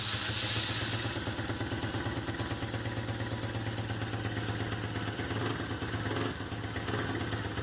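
Small engine of an old Chinese kids' ATV idling steadily, just started with an added remote-start kit.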